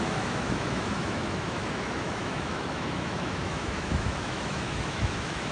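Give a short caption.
Ocean surf breaking on a sandy beach: a steady wash of waves that slowly swells and eases.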